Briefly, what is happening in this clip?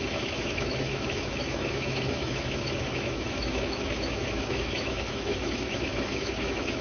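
Water trickling and splashing steadily down a small rock fountain.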